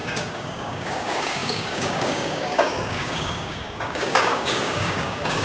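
Squash ball struck by a racket and rebounding off the court, a few sharp knocks a second or so apart in the second half, over the background noise of a squash hall.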